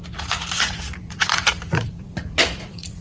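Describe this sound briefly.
Plastic blister packaging of a Hot Wheels die-cast car being crinkled and pulled apart by hand to free the car: a string of irregular sharp crackles and clicks.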